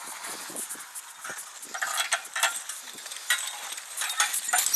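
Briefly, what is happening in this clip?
A team of Haflinger draft horses pulling a heavy sled over bare dirt: irregular scraping, clinking of harness and trace chains, and scuffing steps.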